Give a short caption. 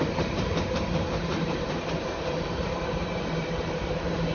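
Freight train of hopper cars rolling past at close range: a steady rumble of steel wheels on the rails with rhythmic clickety-clack as the wheels cross rail joints.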